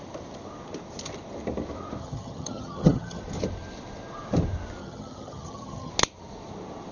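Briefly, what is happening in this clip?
Plastic case of a car battery being set and pushed into place on its tray: a run of knocks and bumps.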